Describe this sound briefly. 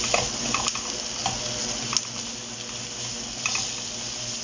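Onion and spice masala sizzling in oil in a non-stick kadai while a wooden spatula stirs and scrapes it.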